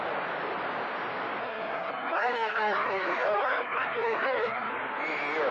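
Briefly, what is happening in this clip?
CB radio receiving distant skip on channel 28: garbled, wavering voices come and go through a steady hiss of static.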